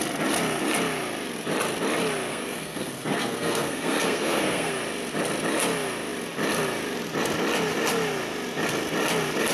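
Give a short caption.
Mercedes-Benz CLS 63 AMG's stock 5.5-litre twin-turbo V8 and exhaust revved over and over while standing still, the pitch climbing and falling back with each blip of the throttle.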